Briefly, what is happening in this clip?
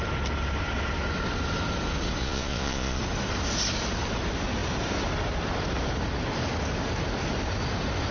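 Freight train cars rolling past in a continuous steady rumble.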